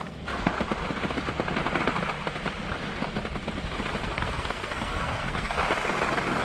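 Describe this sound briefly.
Wind buffeting a GoPro's microphone in a steady low rumble while its wearer slides downhill, mixed with the rasping scrape and chatter of edges on hard-packed groomed snow.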